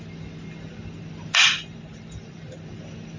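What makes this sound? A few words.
spoon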